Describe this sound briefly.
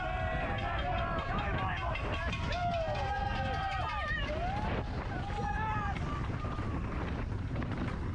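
Rumble of a mountain bike's tyres on a dry dirt trail and wind on the body-mounted camera, with frequent knocks from the bike over rough ground. Spectators shout and cheer along the course.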